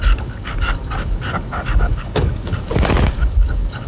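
Red-legged partridges calling at a caged decoy partridge: a rapid run of short clucking notes, several a second. About three seconds in comes a brief loud flurry of wingbeats.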